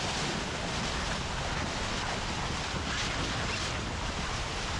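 Steady wind buffeting the microphone over the rush of water past the hull of a Farr 280 racing yacht sailing downwind at about 8 knots.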